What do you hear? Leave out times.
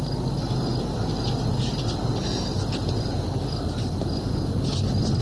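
Insects chirping in a steady high trill, over a low rumble that slowly grows louder.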